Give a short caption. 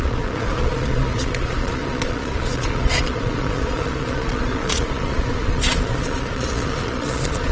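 Soft clicks and rustles of trading cards and plastic being handled over a steady low hum.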